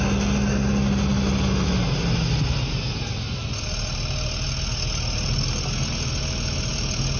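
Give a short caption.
Fendt 930 tractor's diesel engine running under load while pulling a four-furrow plough, its pitch rising and falling a few times.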